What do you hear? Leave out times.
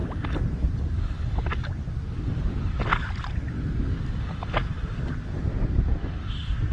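Wind buffeting the microphone in a strong, uneven low rumble, with scattered short sharp clicks and knocks over it.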